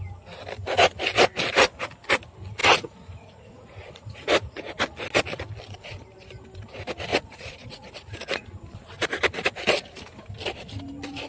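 Irregular clusters of sharp scraping and rustling strokes among wet leaves and dry banana leaf sheaths at the base of a banana plant.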